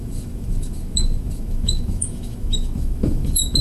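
Marker writing on a glass lightboard: a run of short, high squeaks with soft strokes between them, starting about a second in.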